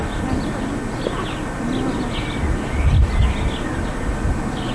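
Small birds chirping repeatedly in short high calls, with a brief low thump about three seconds in.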